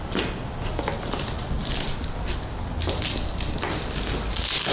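Irregular scratchy rustling and short ripping sounds of material being handled and pulled apart, louder near the end.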